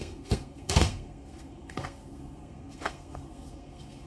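Plastic mixing bowl of grated coconut being handled and tilted on a countertop, giving a few sharp knocks and clicks, the loudest about a second in.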